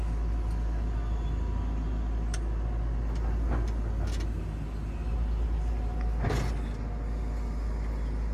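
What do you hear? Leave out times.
Tata Hitachi 120 excavator running steadily under digging load, heard from inside the operator's cab: a constant engine drone with a steady whine, broken by a few sharp knocks as the bucket digs and dumps soil.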